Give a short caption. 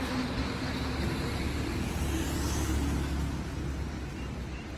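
Road traffic going by, with heavy vehicles rumbling past.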